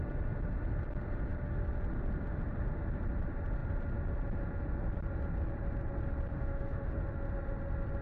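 Electric scooter cruising at a steady speed: the motor's whine holds one pitch, layered over heavy wind rumble on the microphone.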